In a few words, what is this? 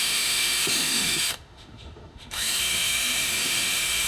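cordless drill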